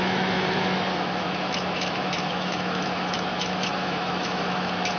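Side cutters snipping the excess component leads on the underside of a soldered circuit board: a run of small, sharp clicks at uneven spacing, starting about two seconds in, over a faint steady hum.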